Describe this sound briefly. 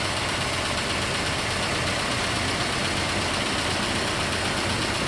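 1995 Chevy Silverado pickup's engine just started and idling steadily, with a tick that the owner has been told comes from the lifters.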